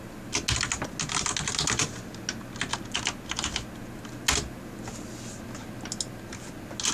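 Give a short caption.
Typing on a computer keyboard: bursts of rapid key clicks separated by pauses, with a few single sharper strokes standing alone. A faint steady hum runs underneath.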